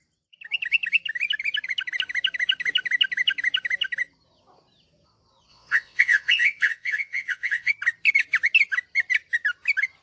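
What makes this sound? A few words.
bulbul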